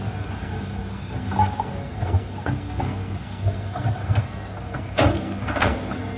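Tracked hydraulic excavator's diesel engine running steadily while it digs a ditch, with irregular clanks and scrapes from the bucket and arm working in the trench; the two loudest come a little after five seconds in.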